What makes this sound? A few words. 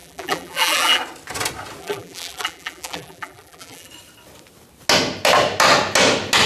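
ratchet wrench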